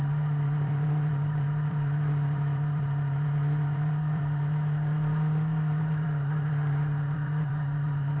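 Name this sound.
motorcycle engine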